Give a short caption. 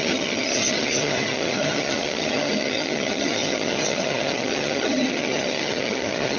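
Intercity passenger coaches rolling past along the track.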